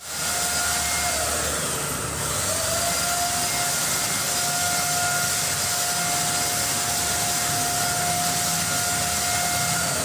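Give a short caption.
Handheld electric Multipro paint spray gun running and spraying paint, a steady motor whine with a hiss of atomised paint. The whine bends in pitch now and then.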